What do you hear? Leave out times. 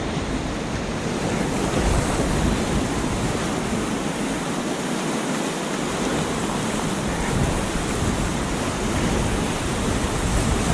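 Whitewater rapids rushing and splashing around a kayak at water level, a loud steady churn of water.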